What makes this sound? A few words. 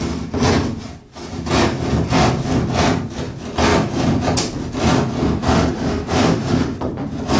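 hand saw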